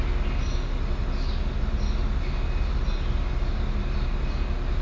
Dongcheng Rd., Dongshan Township - Under the railway track
Under the railway track, Traffic Sound, Birdsong sound, Trains traveling through, Hot weather
Yilan County, Taiwan, July 2014